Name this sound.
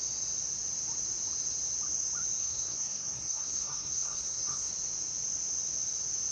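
insects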